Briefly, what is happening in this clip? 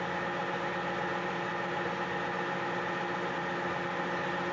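UMM-20 universal testing machine running with a steady, even hum of several fixed tones as its platens slowly compress a wooden cube across the grain.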